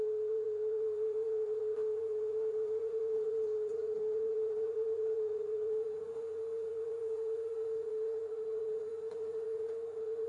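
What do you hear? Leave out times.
Vacuum cleaner motor running with a steady, single-pitched hum.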